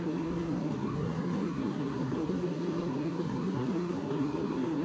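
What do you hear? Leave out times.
JCB 3DX backhoe loader's four-cylinder diesel engine running at a steady speed while the backhoe arm digs and swings wet soil.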